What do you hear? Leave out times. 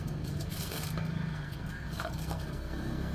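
Clear plastic packaging crinkling and rustling in the hands as a plastic bath dipper cup is unwrapped, in irregular crackles over a steady low hum.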